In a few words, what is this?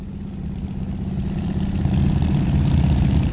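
engine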